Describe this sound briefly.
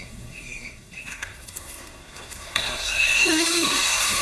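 Mechanical tool sounds.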